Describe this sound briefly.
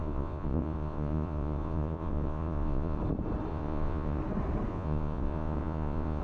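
Road traffic noise on a busy street, heard from a moving e-bike, with a steady low rumble throughout.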